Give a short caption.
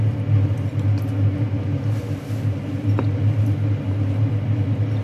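Eating by hand: a few soft clicks and squishes as lettuce-wrapped rice and chicken is handled and chewed, over a steady low hum.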